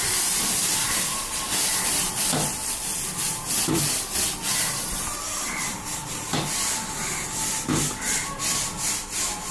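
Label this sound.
brush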